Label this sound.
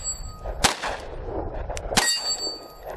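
pistol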